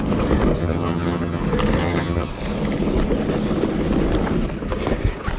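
Full-suspension mountain bike riding fast down a dirt trail: rushing wind on the microphone with tyre rumble and the clatter of the bike over bumps, and a louder knock near the end.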